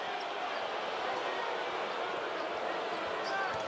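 Steady crowd noise filling a large basketball arena during an NBA game.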